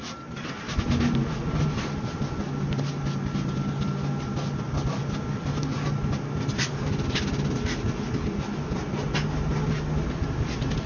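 Rag rubbed by a gloved hand over the bare wood of a drawer, wiping on stain: soft, scratchy scuffing with small ticks, over a steady low hum.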